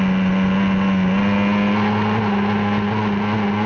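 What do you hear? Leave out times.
Racing outboard motor on a small race boat running flat out at a steady high pitch, with wind and water rush.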